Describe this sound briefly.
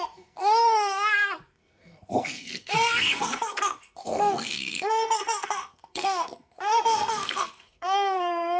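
Baby laughing and squealing in a string of high-pitched vocal bursts with short pauses between. The first two are long, steady squeals, and breathier giggles follow.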